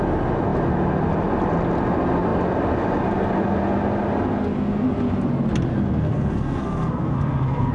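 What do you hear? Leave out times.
Mazda 3 MPS's turbocharged 2.3-litre four-cylinder heard from inside the cabin under hard track driving, its revs repeatedly climbing and dropping through gear changes. High-pitched tyre squeal wavers over it through the corners.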